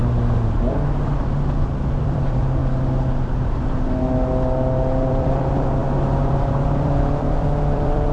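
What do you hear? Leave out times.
Mazda MX-5 Miata ND's 2.0-litre four-cylinder engine and exhaust, heard from the open cockpit, pulling under acceleration.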